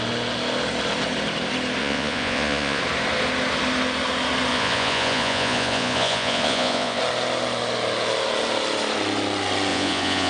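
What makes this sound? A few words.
semi truck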